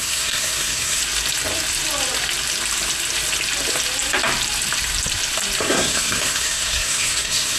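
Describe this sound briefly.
Ground pork with chopped onion and garlic sizzling in hot oil in a wok, with a wooden spatula stirring and scraping the pan.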